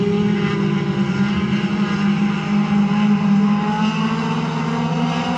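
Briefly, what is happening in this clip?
A pack of four-cylinder mini stock race cars running laps on a dirt oval, their engines rising and falling in pitch again and again as the cars go by.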